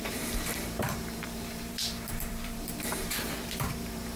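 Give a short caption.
Typing and clicking at a computer: irregular, scattered key taps over a steady low hum.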